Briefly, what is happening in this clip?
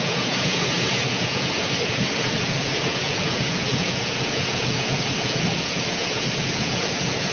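Puffed breadcrumb extrusion line running: the extruder, cutter and conveyor drives make a loud, steady, even machinery noise.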